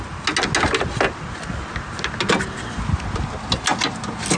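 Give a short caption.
Plastic clips, connectors and trim around a car's radiator and fan shroud being handled and pressed into place: a series of sharp clicks and knocks with handling rumble.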